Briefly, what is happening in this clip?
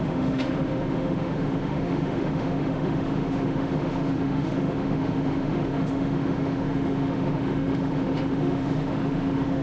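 The Scania DSC9 diesel engine and drivetrain of a Scania L94UB bus, heard from inside the saloon while the bus drives along.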